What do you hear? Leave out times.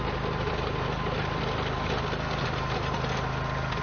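Scag Tiger Cat zero-turn mower's engine running steadily while the mower pushes dirt with a front blade.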